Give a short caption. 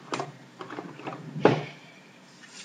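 A handful of irregular knocks and clicks of objects being handled on a hard surface.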